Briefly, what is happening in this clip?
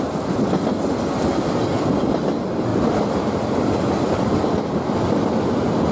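Freight train of autorack cars rolling steadily past: a continuous rumble of steel wheels with the clickety-clack of wheels passing over rail joints.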